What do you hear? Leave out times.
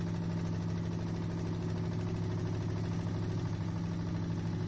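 Diesel engine driving a twin-cylinder air compressor pump, running steadily.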